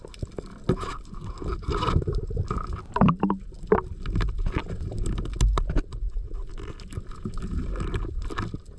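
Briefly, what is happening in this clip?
Underwater noise as heard through an action camera's housing.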